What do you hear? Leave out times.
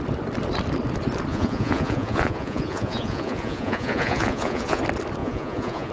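Bicycle rolling over a street of paving blocks: steady tyre rumble mixed with wind noise on the microphone, with scattered sharp clicks and rattles.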